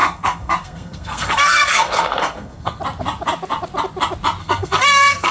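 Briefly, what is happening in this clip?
Chickens clucking in a fast, even run of short clucks.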